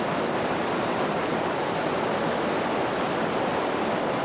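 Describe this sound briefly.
Fast creek rushing over boulders and small rapids: a loud, steady, even rush of white water.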